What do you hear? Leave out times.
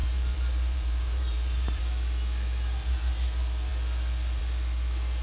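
Steady low electrical mains hum in the recording, unchanging throughout.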